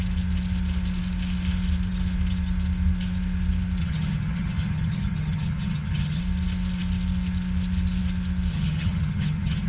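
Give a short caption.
A small fishing boat's outboard motor running steadily at cruising speed: a constant low drone and hum, with a steady hiss over it.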